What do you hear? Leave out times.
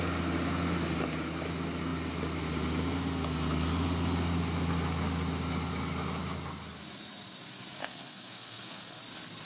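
Toyota Land Cruiser 80 Series 4.2-litre turbo-diesel engine working hard as the truck crawls up a steep rock climb, its revs rising and falling with the throttle.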